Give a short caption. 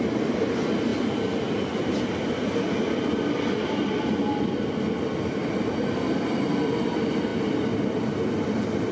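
Electric suburban train running alongside the platform at close range.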